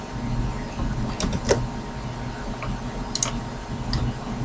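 Scattered clicks from a desktop computer's controls: three quick ones about a second in, two about three seconds in and one more shortly after, over a low steady hum.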